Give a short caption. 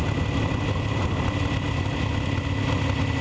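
A dragster's engine heard from its own cockpit, running slow and steady as the car coasts down after a run.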